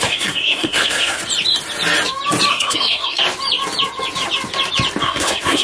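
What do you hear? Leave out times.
A brood of four- to five-day-old meat bird chicks (Cornish cross and Western rustic) peeping rapidly and continuously, with occasional knocks as they are handled and set back in the brooder.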